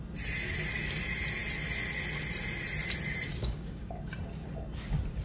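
A steady hiss about three seconds long, starting about half a second in and stopping abruptly.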